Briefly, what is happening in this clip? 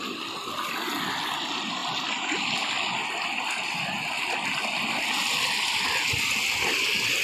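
Fast water flowing along a concrete-lined channel: a steady rushing noise that grows louder in two long stretches.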